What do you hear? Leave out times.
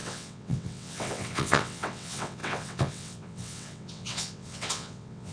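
A cloth wiping a wooden desktop, with scattered clicks and knocks of small objects and cables being moved and set down on it.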